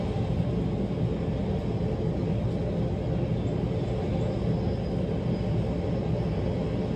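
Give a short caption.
Steady low rumble of background noise.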